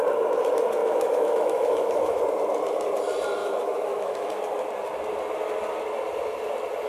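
Brass HO-scale JR E353 model train running on its track, its ESU LokSound 5 DCC decoder playing an electric train's running sound through a small on-board speaker along with the whir of the model's drive. The sound grows slowly quieter as the train moves away.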